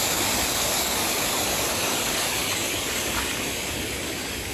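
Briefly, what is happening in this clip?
Water cascading over a stone dam spillway.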